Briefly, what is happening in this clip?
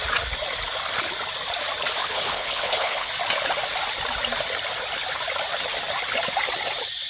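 Water running and splashing over a basket of vegetables being rinsed.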